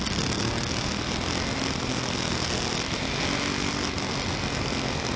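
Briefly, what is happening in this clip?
Motorcycle engine heard from on board while riding, its pitch rising and falling with the throttle through the bends, over a steady rush of wind and road noise.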